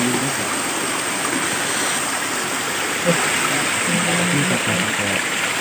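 Small stream flowing: a steady, even rush of water with no breaks.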